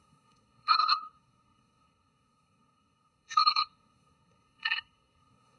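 Three short Star Trek LCARS-style computer chirps from the phone's interface, each a quick warbling beep of several tones at once; the third is the shortest.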